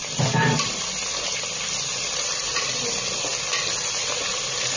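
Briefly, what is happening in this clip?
Sliced onions sizzling as they fry in hot mustard oil in a pressure cooker, with a steel spoon stirring and scraping through them.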